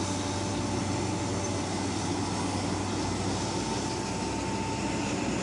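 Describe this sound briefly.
Diesel engines of a Caterpillar D5K crawler bulldozer and a crawler excavator running steadily under working load, a continuous drone with a steady whine over it.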